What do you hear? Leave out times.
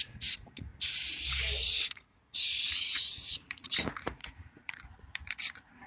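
Aerosol spray paint can spraying onto a concrete wall.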